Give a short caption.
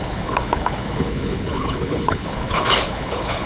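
A small songbird's short, sharp call notes.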